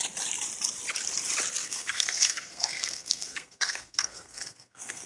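Puppies scampering and playing in dry fallen leaves on grass, with scattered small crackles and rustles.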